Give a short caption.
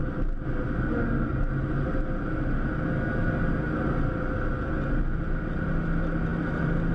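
Cub Cadet LTX1050 KW lawn tractor engine running steadily under load while plowing snow.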